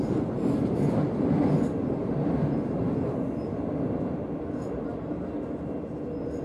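Inside a Madrid Metro 8400-series train car running between stations: a steady rumble of wheels on the rails and body noise, with a low steady hum underneath and a few light rattles. It gets slightly quieter toward the end.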